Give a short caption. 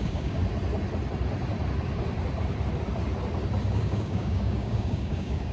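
A freight train of tank cars rolling past, a steady rumble with the wheels clattering over the rails.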